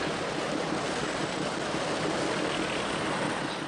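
A river tug's engine running steadily as it pushes a barge, over the rush of churning water.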